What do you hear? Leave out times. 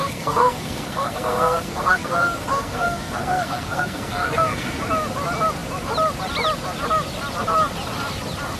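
Geese honking: a few single calls.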